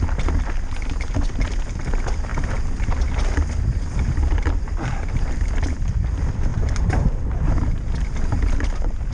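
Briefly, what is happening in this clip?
Wind rumbling on a helmet-mounted camera's microphone as a mountain bike descends a rocky dirt trail, with frequent knocks and rattles from the tyres striking rocks and from the bike.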